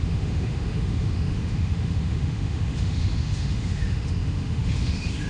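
Airbus A380 on the ground heard from inside the passenger cabin: a loud, steady low rumble of engines and rolling. Faint high, falling squeals sound over it in the second half.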